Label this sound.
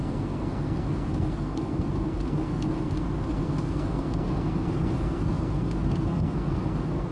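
vehicle engine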